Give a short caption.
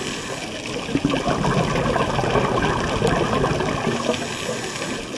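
Scuba regulator exhaust bubbles gurgling and rushing, heard underwater.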